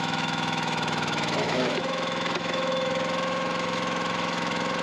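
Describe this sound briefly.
Small gas engine of a CountyLine hydraulic log splitter running steadily. Its note shifts a few times.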